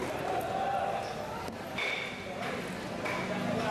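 Large curved fish knife chopping parrotfish on a wooden chopping block, with one strike about two seconds in giving a short metallic ring.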